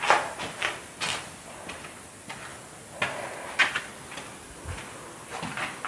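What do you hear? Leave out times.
Slow, irregular footsteps and scuffs on a concrete floor, with a few sharper knocks and scrapes.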